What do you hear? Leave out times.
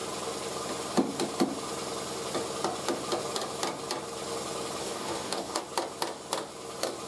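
A hammer tapping the rust-holed steel edge of a fender's wheel arch, knocking the rusted area down below the original surface.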